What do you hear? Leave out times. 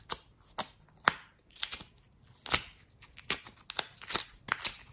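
Hands squeezing, stretching and folding glossy slime.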